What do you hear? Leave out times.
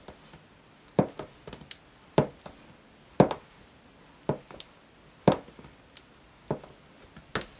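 Black stiletto high-heel pumps clicking on a wooden floor in slow, gentle steps.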